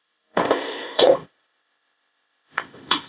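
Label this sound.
magnetic balls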